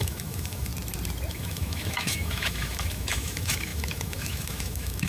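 Freshly lit kindling fire of paper and small sticks crackling in an earthen cob oven: irregular sharp pops and snaps, with two louder pops near the end.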